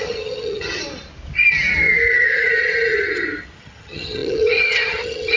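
Recorded dinosaur roars played from a life-size model dinosaur's loudspeaker: three long, loud growling calls, the longest in the middle lasting about two seconds.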